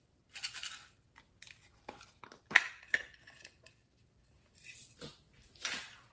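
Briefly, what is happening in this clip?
Hands handling small toys and slime over a glass dish: irregular clicks, taps and short rustles.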